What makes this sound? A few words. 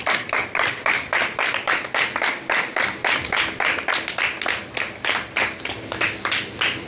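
clapping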